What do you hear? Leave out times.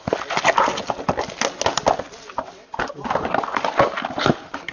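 Hockey card blaster box and its card-pack wrappers being torn open and handled: a dense, irregular run of crackling, ripping and rustling.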